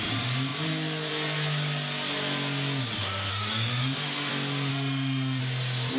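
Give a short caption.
Triumph Street Triple 765's inline three-cylinder engine running through a Scorpion Serket Taper exhaust on a rolling-road dynamometer.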